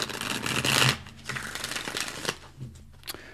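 A deck of tarot cards being shuffled by hand, in two rustling spells of about a second each, followed by a brief tap of the cards.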